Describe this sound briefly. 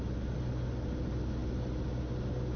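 Cessna 152's four-cylinder Lycoming piston engine and propeller running steadily on final approach, heard from inside the cabin as an even drone.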